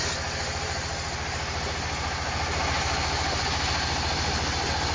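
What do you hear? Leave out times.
Sawmill band saw running with a steady low hum from its drive.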